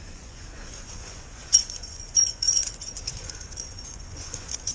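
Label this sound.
climbing gear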